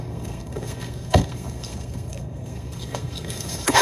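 One sharp tap about a second in, then near the end a short rustling scrape as a plastic-wrapped trading-card hanger box is slid onto the table mat.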